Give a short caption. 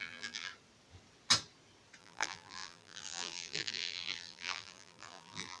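Glossy photobook pages being handled and turned.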